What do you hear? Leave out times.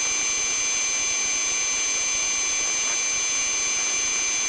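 Steady turbine and cabin noise of a police helicopter, an even rushing hiss with several high, constant whining tones that do not change.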